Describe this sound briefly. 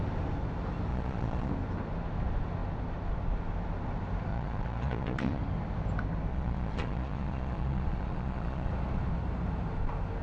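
Diesel engines of a New Holland E145 excavator and a Fendt tractor running steadily while the tractor pulls its dump trailer into place beside the excavator.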